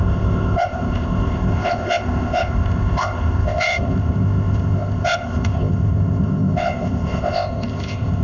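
A motor vehicle engine running with a steady low hum, with short high chirps repeating about every half second and a quick rising whistle near the end.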